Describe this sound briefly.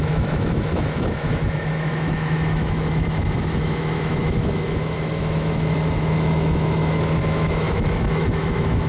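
A boat's engine running at a steady cruising speed, with wind buffeting the microphone and water rushing past the hull.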